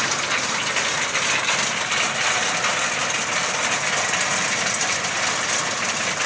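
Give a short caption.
Tractor-mounted wheat reaper at work: the tractor engine running under load mixed with the fast clatter of the cutter bar and conveyor and the hiss of stalks being cut and thrown aside, loud and steady.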